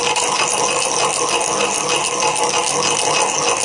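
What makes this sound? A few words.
power tool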